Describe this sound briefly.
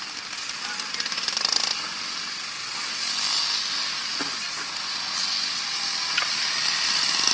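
Dirt-bike engines running on a snow race course as one bike rides past the finish.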